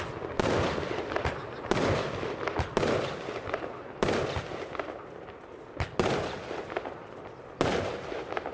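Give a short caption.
Rubro Fireworks 'Brocade Rain' firework battery firing shot after shot.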